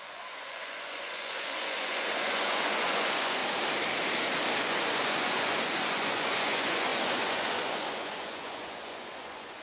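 E2 series Shinkansen running through at speed on a rain-soaked line: a rushing noise of the train and its spray swells over about two seconds, holds for about five seconds with a thin high whine in the middle, then fades away. Rain hiss lies underneath.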